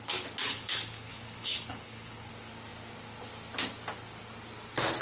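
Several short knocks and clicks of objects being handled on a lab bench, then a louder, longer clatter about four and a half seconds in with a brief high ringing note, over a steady low hum.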